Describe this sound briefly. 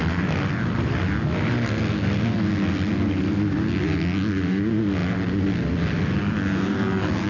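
Motocross bikes on the track, among them a Honda, their engines revving hard. The pitch climbs and drops again and again through the gear changes, with no break throughout.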